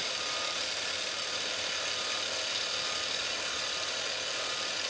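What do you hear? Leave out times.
Hydraulic top-hammer rock drill of a SOOSAN STD11 crawler rig hammering steadily into rock while drilling a blast hole: a dense, even mechanical clatter with no breaks.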